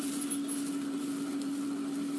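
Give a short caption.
Street-food stove firing steadily under a kadhai: a constant rushing roar with a steady low hum.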